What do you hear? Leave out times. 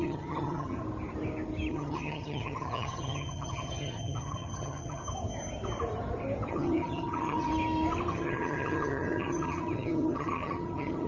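Birds chirping and calling in short quick notes over a low steady outdoor background hum.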